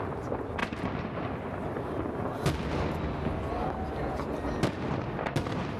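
Aerial firework shells bursting in a display: sharp booms about a half, two and a half and four and a half seconds in, with two more close together near the end, over a continuous rumble and crackle of further bursts.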